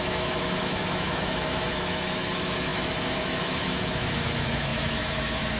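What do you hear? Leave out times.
Large vertical band sawmill running steadily as its blade rips through a long teak log, cutting off a slab: a continuous machine noise with a few held tones.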